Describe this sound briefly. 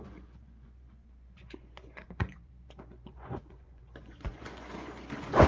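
Scattered small knocks and clicks.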